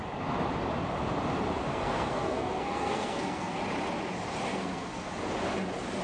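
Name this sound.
train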